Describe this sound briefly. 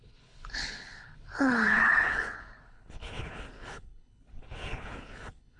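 A woman's wordless vocal sounds.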